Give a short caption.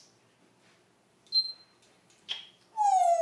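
Pet parrot giving a string of short squawks and chirps, imitating the noise of budgies fighting. There are five calls, the last the longest and loudest, falling in pitch.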